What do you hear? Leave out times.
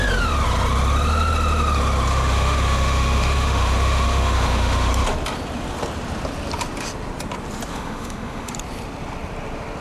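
Triumph Tiger 800's three-cylinder engine running at low speed, its revs swelling up and down in short rises as the bike is ridden slowly and maneuvered.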